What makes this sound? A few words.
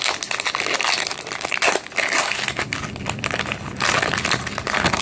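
card pack wrapper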